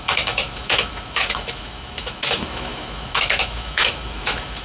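Typing on a computer keyboard, entering short commands at a DOS prompt: irregular keystrokes in small runs, with a louder stroke about two and a half seconds in and another at the end.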